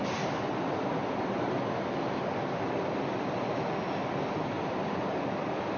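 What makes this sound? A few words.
subway train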